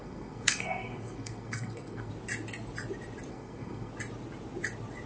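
Light plastic clicks and ticks from a pry tool being worked along the seam of a dashcam's plastic shell, with a sharper snap under a second in, then scattered lighter clicks.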